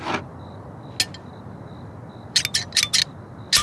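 Scissors snipping through hair: a few scattered snips, then a quick run of about five snips past the middle, and one more near the end.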